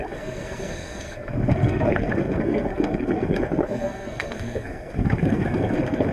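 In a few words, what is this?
bubbles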